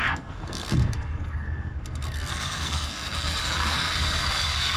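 Spinning reel mechanism running steadily for about three seconds, a continuous ratcheting whir, after a single knock about a second in.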